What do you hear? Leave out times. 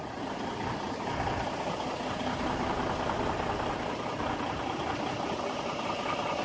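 Semi-truck's diesel engine idling steadily, heard close to the cab.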